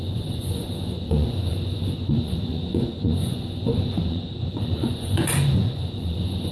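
Yeast dough being divided and rounded into balls by hand on a countertop, with a plastic dough scraper handled on the counter: a few soft knocks and taps, the sharpest about a second in, over a faint steady hum.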